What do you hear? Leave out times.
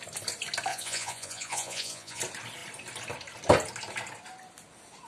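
A dog chewing and mouthing a knotted rope toy: irregular wet clicking and smacking.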